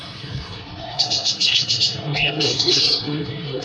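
Budgerigars chirping and chattering: quiet at first, then a run of rapid, high chirps from about a second in until about three seconds in.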